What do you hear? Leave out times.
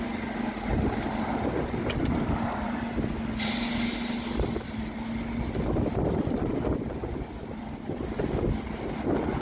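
Dennis Elite 6 refuse lorry running at the kerb, its engine humming steadily while the rear bin lift and body work.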